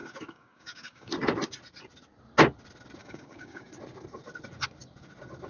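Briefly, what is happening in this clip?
Clicks and knocks from a Beretta 301 shotgun receiver being picked up and handled on a wooden workbench.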